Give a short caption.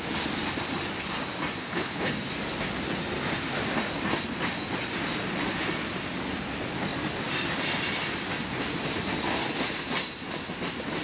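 Freight cars rolling past on steel wheels: a steady rumble with the rapid clickety-clack of wheels over rail joints. There are a few short high-pitched wheel squeals.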